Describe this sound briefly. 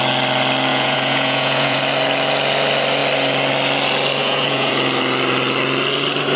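Modified pulling tractor's diesel engine running flat out under load as it drags the weight sled down the track, pouring black smoke.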